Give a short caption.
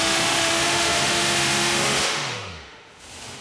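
Multi-engine Unlimited-class pulling tractor running at full throttle, very loud, pulling the sled with its rear tyres spinning.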